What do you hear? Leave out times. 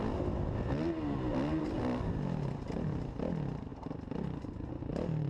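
Kawasaki KX450F motocross bike's single-cylinder four-stroke engine running hard round a dirt track. Its pitch rises and falls again and again as the rider opens and closes the throttle through the corners and straights.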